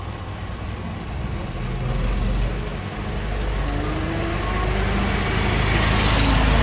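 1920 Ford Model T's four-cylinder engine running as the car drives up and passes close by, growing louder toward the end. A fainter whine rises and falls in pitch partway through.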